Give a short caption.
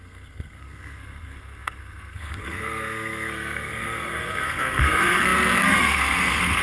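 Yamaha RS Rage snowmobile's four-stroke three-cylinder engine being ridden hard through deep snow, revving up and easing off again and again in long swells.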